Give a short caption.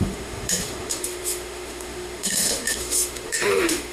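Metal fork and spoon clinking and scraping against a plate while eating, in scattered, irregular clinks.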